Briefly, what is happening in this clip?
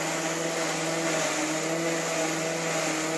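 Ginger garlic paste grinding machine running steadily: a loud, even motor hum holding one pitch over a continuous grinding noise as garlic is fed through.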